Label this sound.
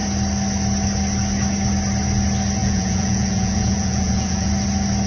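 engine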